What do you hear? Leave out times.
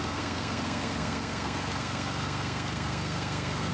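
Air-cooled 36 hp VW flat-four engine running at a high idle near the redline while it drives a 150-amp alternator under a heavy electrical load of over a kilowatt.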